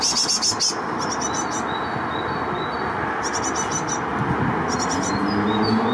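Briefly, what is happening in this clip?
Great tits calling.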